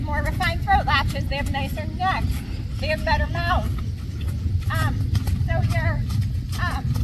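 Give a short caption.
Indistinct talking over a steady low rumble, with faint hoofbeats of a horse walking on a sand arena.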